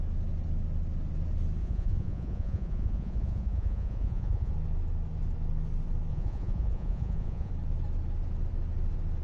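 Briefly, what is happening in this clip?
Truck engine running steadily on the move, heard from inside the cab along with road noise.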